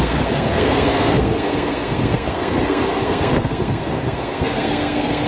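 Electric suburban train running, heard from inside the carriage: a steady rumble and rattle. About four and a half seconds in, a steady whine joins it.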